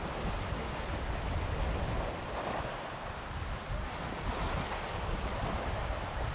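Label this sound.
wind and waves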